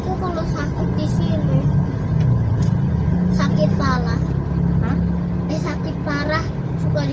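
Steady low engine and road rumble heard from inside a car moving slowly in heavy traffic, a little stronger through the middle, with voices talking over it.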